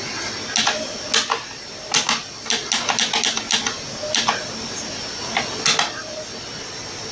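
Arcade push-button microswitches on a home-built wooden controller clicking as buttons are pressed and released with one finger: about twenty sharp clicks at an uneven pace, mostly in quick pairs, with a pause just after the middle.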